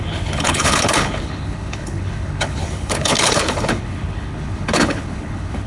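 Plastic cover and toner cartridge of an HP LaserJet M203dn laser printer being opened and handled by hand: three short bursts of plastic rattling and scraping, the loudest about half a second in.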